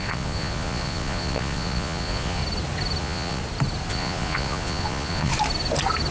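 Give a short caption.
Crickets chirping in a faint, rapid, even trill over a steady low hum.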